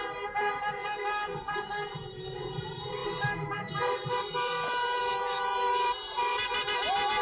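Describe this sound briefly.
Many car horns honking together, overlapping long and short blasts from a slow line of passing cars, with shouting voices.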